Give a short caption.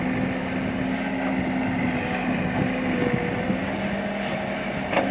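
Case 770 backhoe loader's diesel engine running steadily while the backhoe digs, with a higher tone that wavers up and down in pitch.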